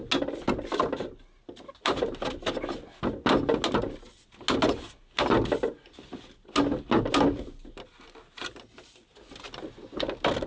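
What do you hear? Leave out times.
Green bamboo rungs being worked into holes cut in bamboo uprights: repeated hollow knocks and bamboo scraping and rubbing on bamboo, coming in clusters with short pauses.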